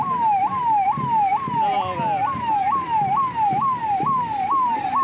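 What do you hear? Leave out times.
Police vehicle sirens.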